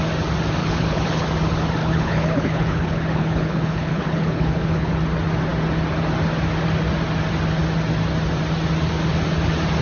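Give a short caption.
A steady mechanical hum at one constant low pitch over a rumble, unchanging throughout.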